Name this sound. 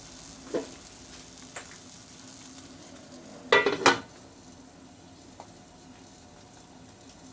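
frying egg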